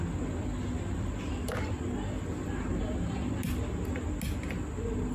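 Three short, sharp clicks of small plastic and wooden model-plane parts handled by hand, spaced unevenly, over a steady low background hum.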